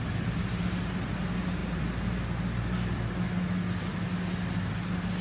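Lateral-drilling machinery running steadily in a horizontal collector well's caisson: a constant low droning hum with an even rush of noise over it.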